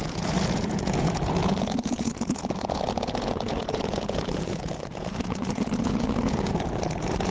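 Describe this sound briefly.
Silicone exfoliating scrubber rubbed against the ASMR microphones in slow, repeated strokes, a dense continuous rubbing noise that swells and eases with each stroke.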